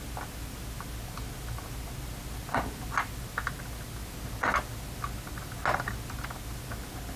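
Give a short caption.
Plastic keys of an Alesis V49 MIDI keyboard being pried off the keybed with a screwdriver: scattered sharp clicks and snaps.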